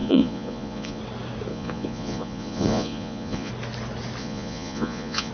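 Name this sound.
chewing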